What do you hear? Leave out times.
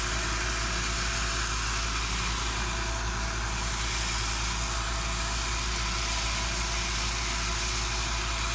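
Mobile trailer concrete mixer pump running steadily, its engine note even and unchanging.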